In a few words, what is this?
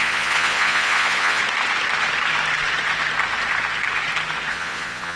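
applause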